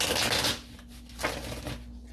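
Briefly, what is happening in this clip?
Tarot cards being shuffled by hand in several bursts of rapid flicking and riffling, with quieter stretches between.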